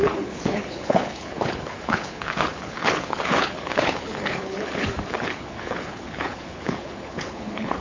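Irregular scuffs and footfalls of feet stepping on rock, a few a second.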